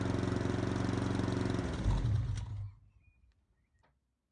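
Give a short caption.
Honda Civic Type R EP3's K20A2 four-cylinder engine idling steadily after a cold start, heard at the tailpipe.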